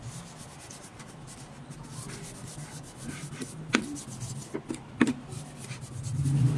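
Cloth rag rubbing wood polish along a wooden strip, a soft, even scrubbing, broken by a few sharp knocks, the loudest about three and a half and four and a half seconds in.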